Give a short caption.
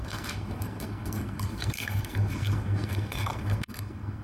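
Small plastic toy kitchen pieces clicking and clattering as they are picked up and handled, with some crinkly rustling.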